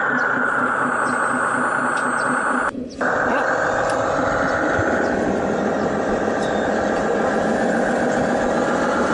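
Radio-controlled Scania-style model dump truck running, a steady engine-like drone that wavers in pitch, with a brief drop-out about three seconds in.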